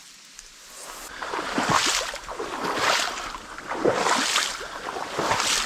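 Footsteps wading through shallow marsh water and reeds: a steady rhythm of sloshing and swishing, about one to two steps a second, starting about a second in.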